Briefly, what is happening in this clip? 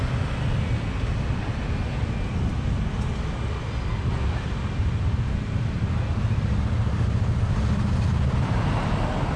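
Steady outdoor roadside ambience: a low rumble of passing traffic mixed with wind on the microphone, with no distinct single event.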